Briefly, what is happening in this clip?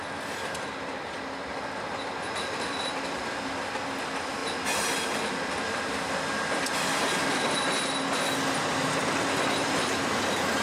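A VIA Rail passenger train pulling out behind a GE P42 diesel locomotive.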